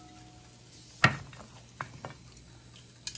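Glass bowl and ceramic plate clinking and knocking as grilled pork ribs are moved onto the plate. A ringing clink comes at the start, a loud knock about a second in, then a few lighter clicks and another ringing clink near the end, over a faint low hum.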